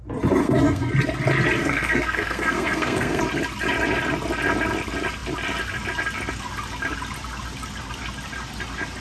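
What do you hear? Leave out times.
A 1973 Kohler Placid siphon-jet toilet flushing and pulling a pink washcloth down the trapway.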